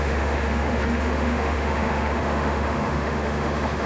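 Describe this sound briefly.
Diesel engine of heavy earthmoving machinery running steadily under load, with scattered clanks and clicks.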